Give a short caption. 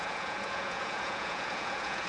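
Southern Pacific EMD GP9 diesel locomotives, with two-stroke V16 engines, running at about 25 mph, heard from a car pacing alongside: a steady mix of engine and rail noise with the car's road and wind noise. One locomotive has a flat wheel, which is why the train is held to this slow speed.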